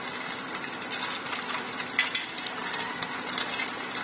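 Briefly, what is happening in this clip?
Coated chicken breast pieces frying in hot oil in a frying pan: a steady sizzle with scattered sharp crackles and pops, slowly growing louder as more pieces go into the oil.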